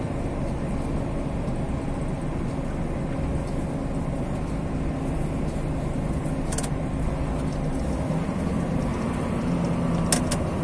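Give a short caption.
DAF XF 480 truck under way on a highway, heard inside the cab: the steady drone of its PACCAR MX-13 straight-six engine with tyre and road noise.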